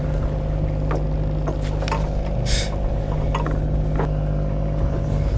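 Fishing boat's engine running at a steady idle, a continuous low drone, with a few short clicks and knocks over it.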